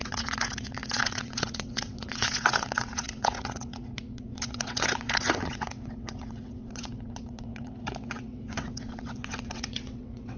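Foil trading-card pack wrapper being torn open and crinkled in the hands, dense crackling for about six seconds, then sparser crinkles as the cards are drawn out.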